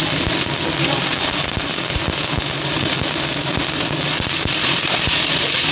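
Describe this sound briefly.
Sliced onions sizzling in hot oil in a kadhai: a steady frying hiss with scattered sharp crackles and pops.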